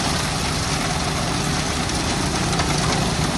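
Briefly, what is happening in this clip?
Concrete mixer truck's diesel engine running steadily as its drum turns and discharges wet concrete down the chute, the concrete sliding with a steady rushing hiss over the engine's low rumble.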